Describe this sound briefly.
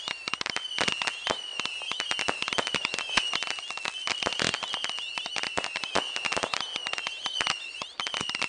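Fireworks crackling: a dense, irregular rattle of many sharp little pops, packed closely together.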